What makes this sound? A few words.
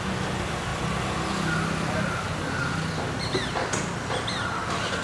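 traffic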